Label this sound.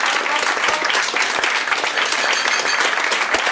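applause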